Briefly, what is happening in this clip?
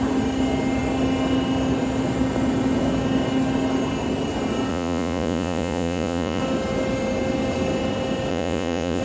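1974 Monarch Model 80 engine lathe running with its spindle and four-jaw chuck turning: a steady mechanical hum from the headstock gearing and drive.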